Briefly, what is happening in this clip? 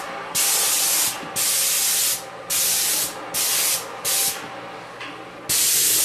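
Airless paint spray gun hissing in repeated bursts as the trigger is pulled and released, spraying primer onto cabinet shelving.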